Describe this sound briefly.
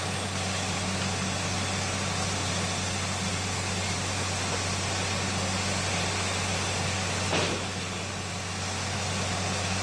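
Borewell drilling rig running steadily: the low hum of its engine and air compressor under a loud rush of compressed air blowing water and rock cuttings up out of the bore.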